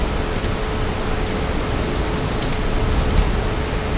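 Several faint computer mouse clicks, scattered and some in quick pairs, as objects are picked in the software, over a faint steady hum.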